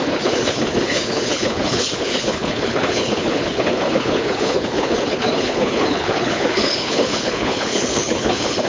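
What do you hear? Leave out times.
Loaded iron-ore gondola wagons of a freight train rolling steadily past at close range: a continuous rumble and clatter of steel wheels on the rails, with brief high wheel squeals now and then.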